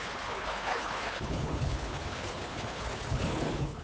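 Floodwater rushing through a street in heavy rain, a steady noise; about one and a half seconds in it changes to a deeper, rumbling rush.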